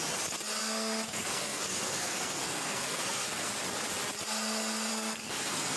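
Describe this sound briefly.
Angle grinder with a cut-off disc cutting through a steel threaded rod.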